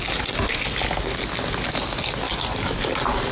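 A person chewing a bite of barbecue rib meat close to the microphone: faint, scattered wet clicks and smacks, with a slightly louder click as the bite is taken at the start.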